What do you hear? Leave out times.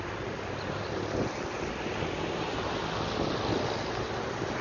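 Traffic on a wet road: tyres hissing on the rain-soaked tarmac, swelling and fading as vehicles pass, under wind rumbling on the microphone.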